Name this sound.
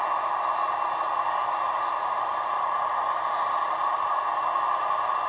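machine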